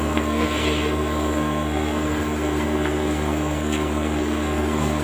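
Yakhni broth boiling in a wok over a steady low hum, with a few faint taps as rice is spooned in from a bowl.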